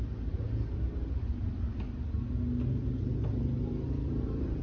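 Steady low rumble of background road traffic, with a few faint taps of small footsteps on stone stairs.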